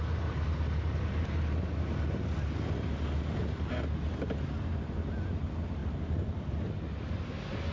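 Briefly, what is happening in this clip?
Engines of off-road 4x4 vehicles and an ATV running steadily as they climb.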